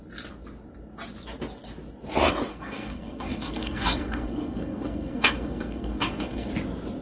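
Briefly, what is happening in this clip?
Children biting into and chewing small crisp piped egg-white cookies.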